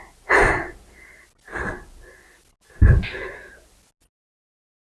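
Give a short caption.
A woman breathing hard while doing weighted split squats.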